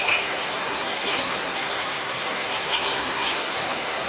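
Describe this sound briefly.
Birds chirping and trilling over a steady rushing outdoor background like running water.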